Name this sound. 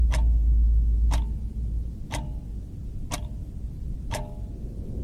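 clock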